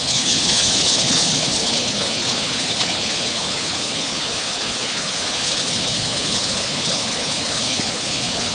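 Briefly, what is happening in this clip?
Sea surf breaking on a rock breakwater and washing up the shore.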